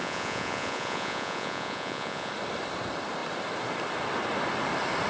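Small waves washing onto a shallow, flat sandy beach: a steady hiss of surf, with some wind, growing a little louder over the last couple of seconds.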